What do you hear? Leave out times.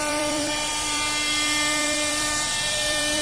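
CNC router spindle milling grooves into a solid wood panel: a loud, steady, high whine with overtones over the hiss of the bit cutting wood.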